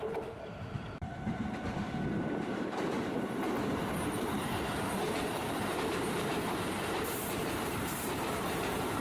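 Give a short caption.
Keisei electric commuter train passing close by on a curve.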